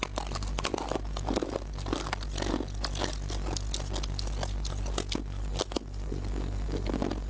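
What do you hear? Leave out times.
Close-up biting and chewing of a disc of packed powdery ice, a dense run of crisp crunching and crackling. A steady low hum runs underneath.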